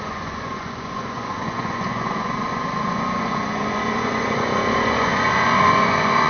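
Yamaha Grizzly 550 ATV's single-cylinder four-stroke engine running under way, its pitch rising as it accelerates from about two seconds in and growing a little louder toward the end.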